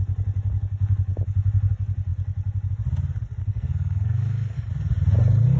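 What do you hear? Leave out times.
Polaris RZR side-by-side's engine idling with a steady, fast low pulse.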